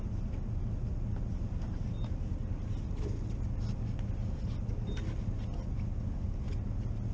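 Steady low rumble of an idling engine, with a few faint clicks.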